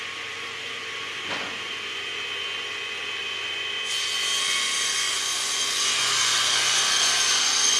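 Table saw running freely with a steady whine and a light knock about a second in, then getting louder and noisier as the blade starts cutting into a sheet of plywood near the end.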